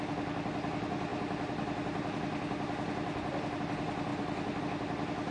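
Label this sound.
engine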